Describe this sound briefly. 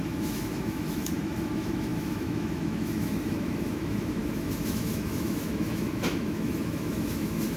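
Steady low mechanical rumble from background machinery, with a few light clicks and knocks scattered through it.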